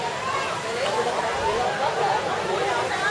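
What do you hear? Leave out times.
Crowd of people and children talking and calling at a busy swimming pool, many voices overlapping, over water sloshing and splashing.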